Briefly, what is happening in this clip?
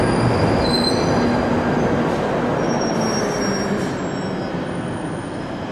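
London Underground 1995 Tube Stock train running into the station and braking to a stop, with thin high brake and wheel squeals as it slows.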